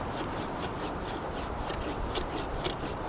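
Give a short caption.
A hand saw rasping back and forth on a branch in quick, even strokes, the last couple louder. The branch is not cut through.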